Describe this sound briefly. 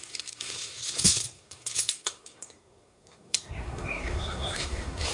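A nylon tent being pitched: the fabric rustling and crinkling as it is spread and handled, with sharp clicks and knocks of shock-corded tent poles being snapped together.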